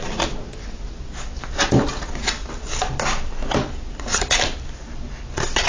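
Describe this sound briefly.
Oracle cards being handled: drawn one at a time from a hand-held deck and laid on the table, giving short card slides and light taps, about eight of them spaced irregularly.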